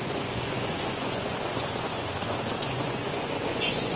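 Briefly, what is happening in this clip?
Heavy rain pouring onto a wet asphalt street, a steady hiss.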